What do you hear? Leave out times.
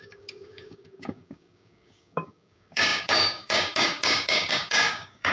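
Small club hammer striking the metal head of an AR RK-15-20H high-pressure piston pump to tap it down and seat it on the crankcase.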